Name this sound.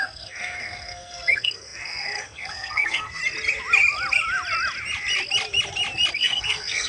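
bird chicks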